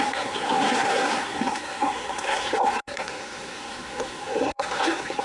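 Shallow river water splashing hard at the start as someone thrashes through it by hand, fading over a couple of seconds into the faint steady trickle of the stream.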